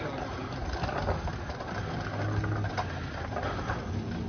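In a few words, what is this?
vehicle engine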